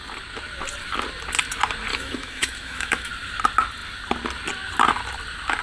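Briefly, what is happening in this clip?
Close-miked biting and chewing of a hard, brittle pinkish-brown bar: sharp cracks and crunches at irregular intervals.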